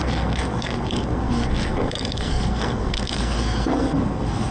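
Aerosol spray paint can hissing in a series of short bursts, with a longer spray near the end, as a mural is detailed by hand. A short knock about four seconds in is the loudest sound.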